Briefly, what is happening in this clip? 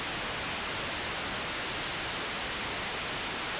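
Loud, steady TV static: an unbroken hiss of white noise that never changes.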